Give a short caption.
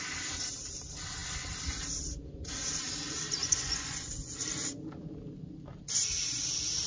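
Compressed air hissing from an air blow gun aimed along the rear window's glass channel.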